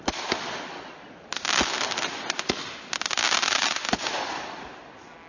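Aerial fireworks going off: about half a dozen sharp bangs as shells burst, with two longer stretches of dense crackling from the glittering stars.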